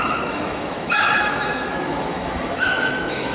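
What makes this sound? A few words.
dog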